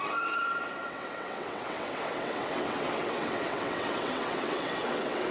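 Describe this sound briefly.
New York City subway train on the (7) line pulling into a station, its wheels squealing in many short high squeals over a steady rumble.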